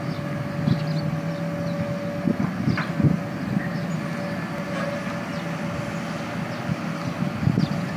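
Demolition excavator's diesel engine running steadily, with a few dull knocks as its bucket works at the brickwork.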